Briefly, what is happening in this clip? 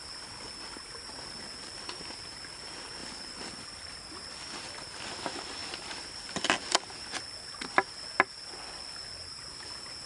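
Chef's knife cutting vegetables on a wooden cutting board: irregular sharp knocks of the blade striking the board, some in quick pairs and clusters.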